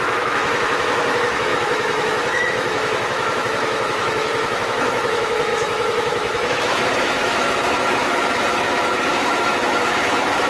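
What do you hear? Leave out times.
A farm machine's engine idling steadily.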